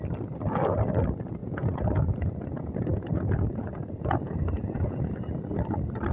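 Gusty wind buffeting the phone's microphone, a rough low rumble, with the distant jet engines of a twin-engine airliner rolling on the runway underneath.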